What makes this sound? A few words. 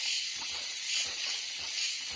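cutting torch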